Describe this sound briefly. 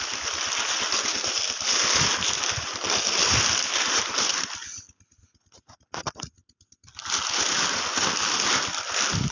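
A large plastic sheet rustling and crinkling as it is pulled back off a pile of chopped straw, in four long bursts with short pauses between.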